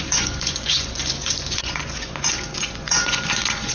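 Whole spices sizzling in hot oil while a metal spoon stirs them in a cast-iron kadai, the spoon scraping and clinking against the pan again and again. This is whole spices being tempered in oil.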